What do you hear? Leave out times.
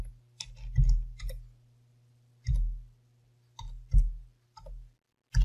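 Computer keyboard typing.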